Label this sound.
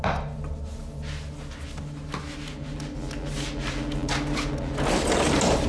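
choking person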